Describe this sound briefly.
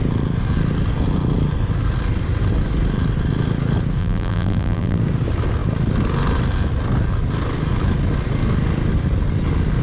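Off-road motorcycle riding along a rough, stony forest track, its engine running steadily with a heavy low rumble throughout.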